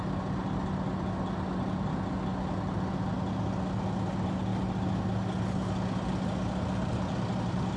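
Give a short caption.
An engine idling steadily, with a low, even hum that does not change in pitch.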